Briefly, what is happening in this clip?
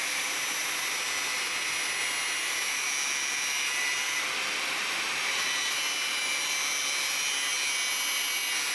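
Electric grinder with a thin abrasive disc running at a steady whine while a steel washing-machine spin-dryer spring's cut end is pressed against it to grind it flat. The grinding hiss swells and eases as the spring is pushed on and eased off.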